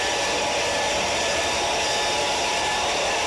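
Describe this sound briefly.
Loud, heavily distorted mock emergency-alert alarm: a steady wall of harsh noise with several faint held tones underneath, unchanging throughout.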